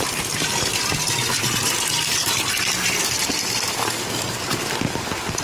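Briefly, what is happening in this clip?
Light rain falling: a steady hiss.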